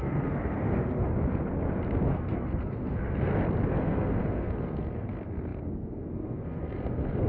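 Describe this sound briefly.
Airflow rushing over the onboard camera's microphone on a Bixler v1.1 RC foam plane in flight, loud and swelling and easing as the plane climbs and dives.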